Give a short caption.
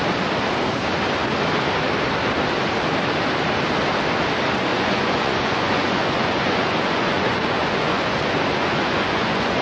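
Steady, even hiss with no distinct events, the noise floor of an old surveillance recording.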